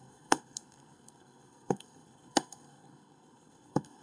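Computer mouse clicking: sharp single clicks, several in quick pairs, spread a second or so apart over a faint hiss.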